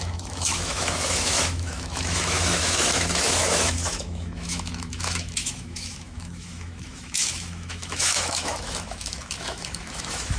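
Plastic wrapping crinkling and crunching as it is handled, in irregular crackles and sharp snaps, over a steady low hum.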